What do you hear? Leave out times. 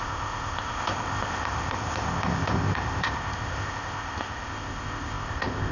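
Hammer tapping a long metal bolt through a timber windmill brace.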